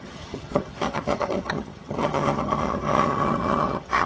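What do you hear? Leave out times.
A scratch-off lottery ticket being scratched with a round scratcher tool, rubbing the coating off the winning-numbers row in rapid short strokes.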